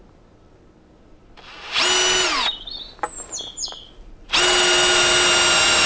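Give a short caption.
Cordless drill with an extra-long bit boring a bracket hole into the edge of a wooden scaffold plank. The motor whines in several short trigger bursts, one of which winds up and back down.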